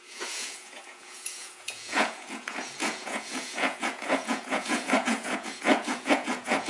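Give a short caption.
Tire plug kit's reamer tool rasping in and out of a nail puncture in a motorcycle tire's tread, roughening and cleaning out the hole for the plug.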